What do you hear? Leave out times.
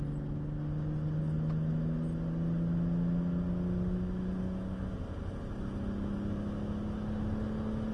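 Cabin sound of a 1996 BMW E36 323i's straight-six, fitted with a stainless aftermarket exhaust, pulling hard at speed.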